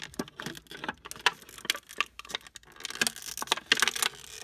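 Clear plastic packaging crackling, with many quick, irregular sharp clicks, as hands work Beyblade parts out of it.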